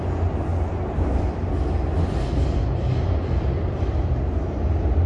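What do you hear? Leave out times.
Steady rumble of an MTR M-Train running between stations in a tunnel, heard from inside the car: wheels on rail and running gear, with a hiss of rail noise over a deep low rumble.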